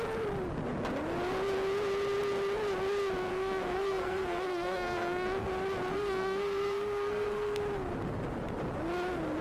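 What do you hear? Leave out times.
Speedway race car engine held at high, steady revs.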